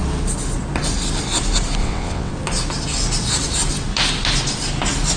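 Chalk scratching on a blackboard as words are handwritten, soft, with a few sharp taps as the chalk strikes the board.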